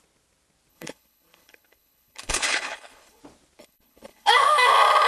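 A sudden loud shot-like burst about two seconds in, dying away within half a second. About two seconds later a loud, high, wavering voice-like wail starts abruptly, its pitch stepping up and down; it is the loudest sound here.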